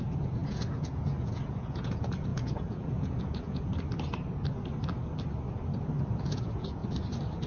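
A cat chewing a dry, hard biscuit, with irregular small crunching clicks, over a steady low rumble.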